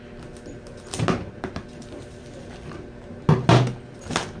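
A cardboard box being opened with scissors and by hand: a few separate sharp clicks and knocks, about a second in and again near the end, the loudest a little after three and a half seconds in.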